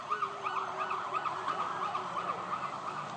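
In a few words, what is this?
siren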